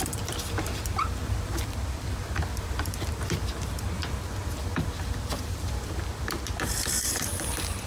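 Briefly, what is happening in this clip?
Small scattered clicks and taps of a hex key turning screws and of metal hardware against the plastic chassis of a gas RC truck being taken apart, over a low steady hum.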